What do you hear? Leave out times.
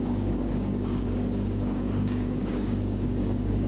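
Loaded Speed Queen coin-operated tumble dryers running: a steady, loud hum from the drum motors and blowers, with a low, regular throb as the drums turn.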